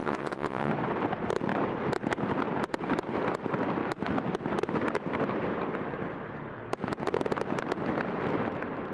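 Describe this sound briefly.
Large fireworks display: a dense, continuous crackle of bursting shells over a steady rumble.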